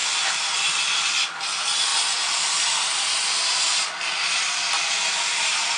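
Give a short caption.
Remote-control model tank's small electric motors and gearbox running with a steady grinding whir as the turret turns and the tank drives forward on its tracks, broken by three short pauses.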